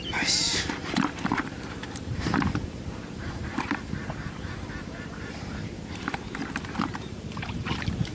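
Scattered knocks and rustling, with a short hiss about half a second in, as a plastic bucket holding live eels is handled.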